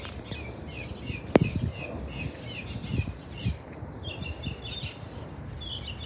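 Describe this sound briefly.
Small birds chirping over and over in short rapid notes, over a steady low background noise.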